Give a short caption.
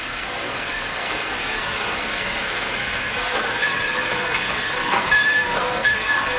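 Railway train at a station platform.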